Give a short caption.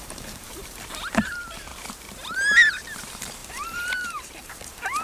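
Two-week-old Siamese kittens mewing.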